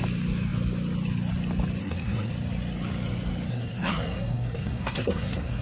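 A released bass dropping into pond water, a short splash about four seconds in, over a steady low hum.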